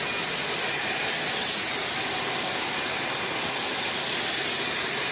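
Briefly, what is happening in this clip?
Steady machinery noise of a running plastic hose extrusion line: a continuous hiss and hum with a faint steady whine.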